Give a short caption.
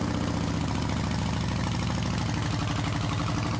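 Harley-Davidson Twin Cam V-twin of a 2015 Heritage Softail running steadily, warming up to operating temperature after an oil change.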